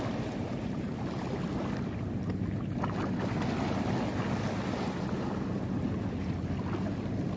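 Wind buffeting the microphone over choppy sea water lapping, a steady rushing noise.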